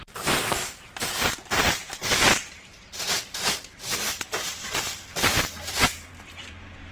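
A stiff stick broom sweeping out a wooden box: about a dozen quick, scratchy brushing strokes against the wooden floor and walls. They stop about six seconds in.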